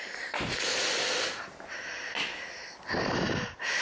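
A person's breathing close to the microphone: a long breath starting about half a second in, a weaker one around two and a half seconds, and another strong one just after three seconds.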